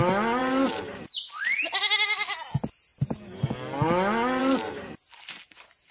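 Cow mooing: two long moos, each rising in pitch, with a short wavering bleat between them.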